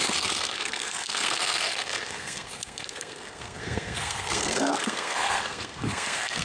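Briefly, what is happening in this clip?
Dry feed rattling and rustling as it is poured from a plastic scoop into a feed box while sheep and goats crowd in to eat.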